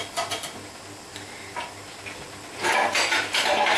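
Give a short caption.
Metal kitchen utensils clattering and rattling as they are rummaged through, after a few light clicks.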